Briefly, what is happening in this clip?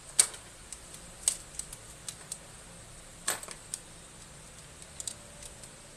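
Scattered small clicks and taps from hands handling parts inside an opened MacBook Pro.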